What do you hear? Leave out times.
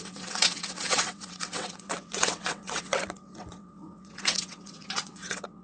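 Crinkling and crackling of Reese's peanut butter cup packaging being handled as the cups are unwrapped for the cake top.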